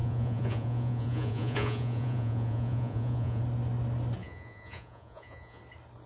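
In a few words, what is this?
microwave oven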